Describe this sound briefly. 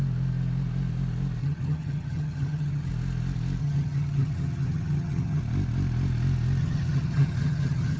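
Suzuki GSR 750's inline-four engine idling steadily through a Yoshimura aftermarket exhaust.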